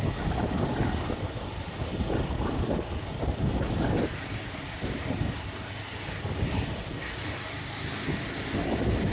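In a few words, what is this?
wind noise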